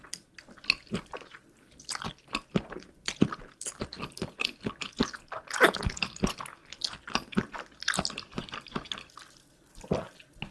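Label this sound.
candy chewing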